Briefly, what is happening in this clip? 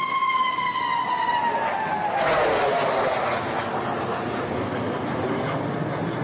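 Fighter jet flying low overhead: a high engine whine with overtones drops steadily in pitch as it passes.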